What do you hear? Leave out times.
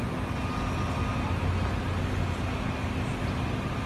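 A steady low engine hum, running evenly with no sudden sounds.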